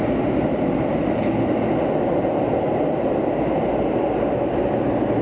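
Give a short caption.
Tokyo Metro Ginza Line 1000-series train running through the tunnel, heard from inside the car: a steady, even rumble of wheels on rail and running gear, with a faint steady whine above it.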